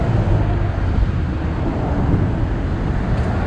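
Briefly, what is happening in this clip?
Busy city-street traffic heard from a bicycle.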